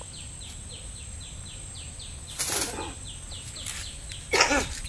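A bird calling a steady series of short, falling chirps, about four a second. Two louder, harsher sounds break in about two and a half and four and a half seconds in, the second the loudest.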